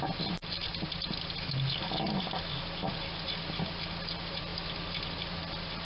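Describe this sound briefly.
A hedgehog chewing and crunching dry food from a ceramic bowl: many small irregular crunches and clicks over a steady low hum.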